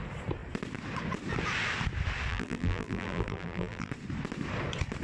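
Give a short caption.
Fireworks firing shot after shot from a ground launch point.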